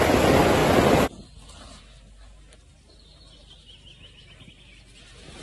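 Rain falling loud and steady on a canvas bell tent, cutting off abruptly about half a second in. Faint outdoor quiet follows, with a short faint bird trill in the middle.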